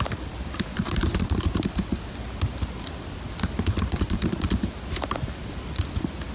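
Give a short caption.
Typing on a laptop keyboard: quick runs of key clicks in irregular bursts, with short pauses between them.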